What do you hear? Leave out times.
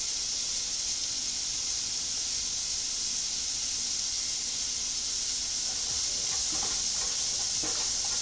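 Food sizzling steadily in a hot soup pot.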